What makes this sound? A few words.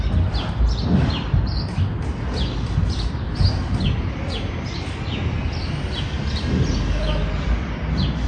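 wind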